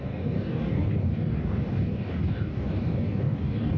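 Jet airliner cabin noise beside the wing engine during the climb: a steady low roar of the engines and rushing air. There is a brief click right at the start.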